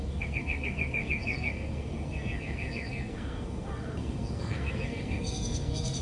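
Birds calling over a steady low background rumble: fast trilling phrases about a second long, repeated several times, and short falling whistles. A louder, harsher call comes near the end.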